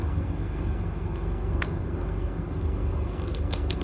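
A few light clicks of scissors being handled, a cluster of them near the end, over a low steady background hum.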